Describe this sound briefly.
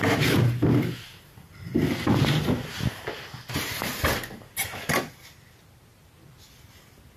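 Foam RC seaplane and its styrofoam packaging being handled.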